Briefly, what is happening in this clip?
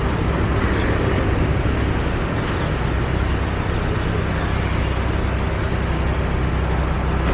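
Steady low rumble of road traffic on a busy city street.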